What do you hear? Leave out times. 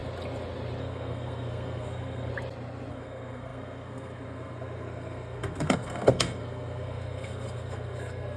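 Stovetop cooking: a steady low hum throughout, with whipping cream poured into a soup pot and a few light clicks.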